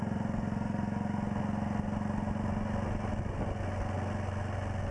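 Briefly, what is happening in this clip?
1939 Red Panther Model 40 motorcycle's 250 cc single-cylinder engine running under way, heard from on the bike.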